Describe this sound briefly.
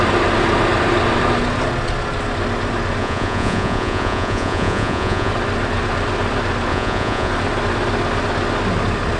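Scania R650 V8 diesel engine running steadily while powering the Copma 1150 loader crane's hydraulics.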